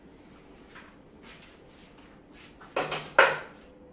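Metal hand grippers clanking on a pegboard rack as one is handled there: some soft rustling, then two sharp metallic clinks close together, the second louder and ringing briefly.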